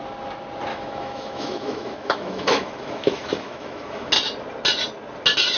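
Steel ladle knocking and scraping in a wok of boiling mushrooms. The wok is then tipped to drain the water off, with three loud bursts of clatter and splashing in the last couple of seconds.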